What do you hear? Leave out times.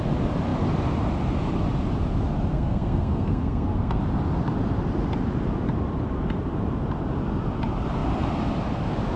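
Surf breaking and washing up the beach, a steady rushing noise with wind buffeting the microphone.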